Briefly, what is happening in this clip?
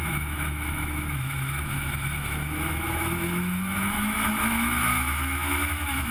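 Legend race car engine heard onboard at racing speed, revs rising and falling with gear changes and lifts.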